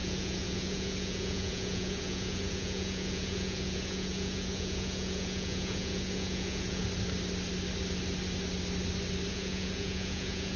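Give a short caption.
Sandblasting nozzle blasting abrasive at granite kerbs.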